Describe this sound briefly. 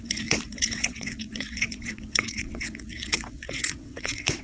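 A cat chewing and tearing at raw black grouse meat, with irregular sharp crunches and clicks of its teeth. A faint steady hum runs underneath.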